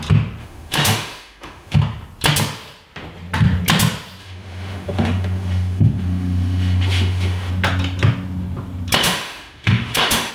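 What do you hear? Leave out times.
Brad nailer firing nails through the wooden chair rail into the beadboard: about a dozen sharp shots at uneven intervals.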